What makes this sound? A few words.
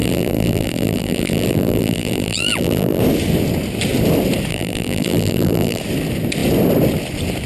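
skis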